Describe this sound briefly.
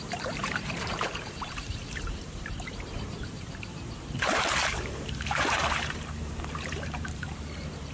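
Water splashing and sloshing in a shallow muddy puddle as a person wades and lunges to catch a fish by hand, heavy and continuous with many sharp splashes.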